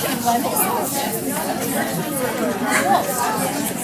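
Indistinct chatter of several people talking at once in a large indoor hall.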